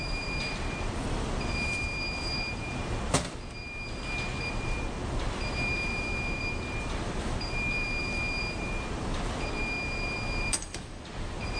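A high, steady beep repeating about once a second, each beep lasting most of a second, over a steady rushing background noise. A sharp click about three seconds in and another near the end.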